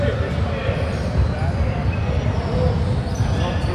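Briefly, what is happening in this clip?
Basketball bouncing on a hardwood gym floor during a youth game, with the indistinct voices of players and spectators echoing in the large hall.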